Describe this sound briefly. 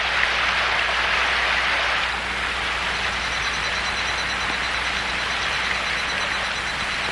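Waterfall pouring over rock.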